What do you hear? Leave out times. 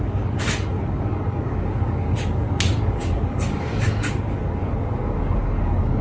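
Brushes and painting supplies being handled beside the easel.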